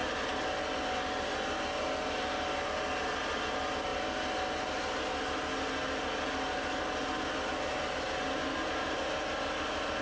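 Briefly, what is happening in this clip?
County tractor's diesel engine running with the Twose hedge trimmer's PTO-driven hydraulics working.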